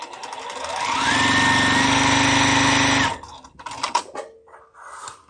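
Electric sewing machine stitching a seam: the motor speeds up with a rising whine over about a second, runs steadily at speed with a rapid, even stitch rhythm, then stops abruptly about three seconds in. A few sharp clicks and knocks follow.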